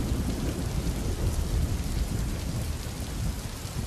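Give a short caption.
Steady rain with low rolling thunder that swells and fades.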